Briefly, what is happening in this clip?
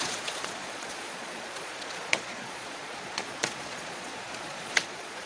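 Large green leaves being snapped off a shrub's stems by hand, with rustling and several sharp snaps over a steady hiss.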